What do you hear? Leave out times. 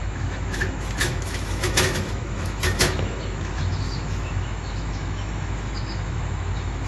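Caged pigeons moving about.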